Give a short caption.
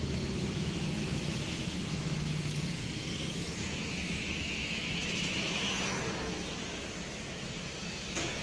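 Road traffic going past.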